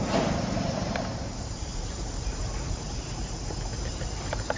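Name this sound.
ambience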